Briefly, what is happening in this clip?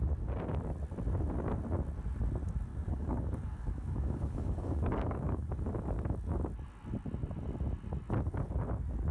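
Wind buffeting the microphone of a camera carried on a moving road bicycle.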